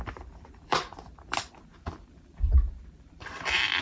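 A DVD case being handled: a sharp click about a second in, a second click half a second later, a low thud, then a brief rustle near the end.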